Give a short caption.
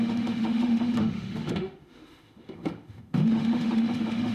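Techsew 2750 Pro cylinder-arm sewing machine stitching leather, its motor running at a steady speed with one strong hum.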